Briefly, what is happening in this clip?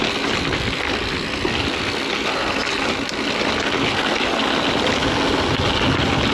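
Mountain bike being ridden fast over a dirt and gravel singletrack: the tyres crackle and rattle over the ground, mixed with wind on the microphone.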